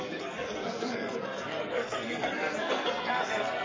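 Many people talking at once in a large hall: steady, indistinct background chatter.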